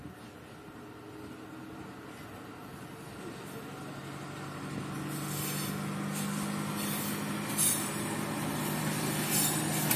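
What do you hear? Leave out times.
Diesel locomotive approaching and passing with a long train of hopper wagons.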